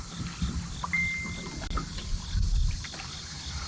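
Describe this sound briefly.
Small waves lapping and knocking against an aluminium jon boat's hull, with wind on the microphone.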